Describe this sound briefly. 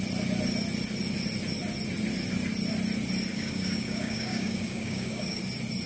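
Pork adobo cooking in a pan on a portable butane gas stove: a steady hiss over a low hum.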